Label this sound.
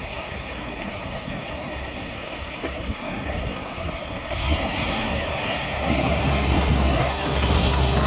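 mini skid-steer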